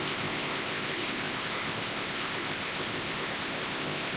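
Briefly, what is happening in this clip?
Steady high-pitched insect drone, cricket-like.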